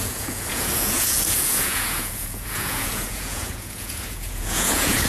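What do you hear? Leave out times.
Rustling and scuffling in wood-shavings bedding as an otter and a skunk scamper about.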